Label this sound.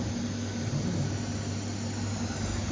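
CNC router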